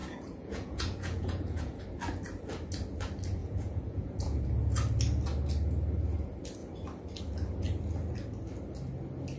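A person chewing food close to the microphone: many short, crisp crunching and wet smacking clicks, over a low rumble that is strongest in the middle.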